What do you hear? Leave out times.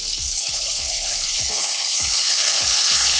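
Hot oil sizzling steadily in a kadai as chopped onions, red capsicum and tomatoes fry, stirred with a spatula.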